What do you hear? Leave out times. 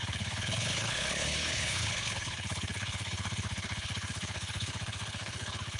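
A short bright beep.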